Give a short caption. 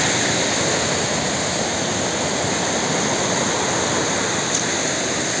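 Steady rush of sea surf washing on the beach, mixed with wind noise on the microphone, slowly easing off.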